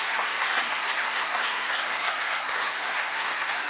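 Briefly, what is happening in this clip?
A large audience applauding, many hands clapping at an even, steady level.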